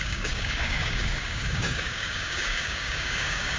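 Rushing river water around a raft, an even hiss over a low rumble, with two short clicks in the first two seconds.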